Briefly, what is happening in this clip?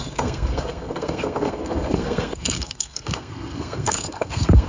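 Irregular clicking and rattling of small hard objects being handled.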